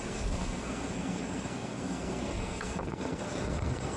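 CO2 laser engraver running: a steady rushing machine noise with a low rumble underneath and a few faint knocks.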